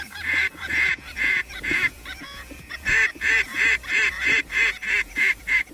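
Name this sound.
goose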